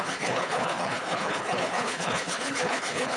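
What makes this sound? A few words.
hand saw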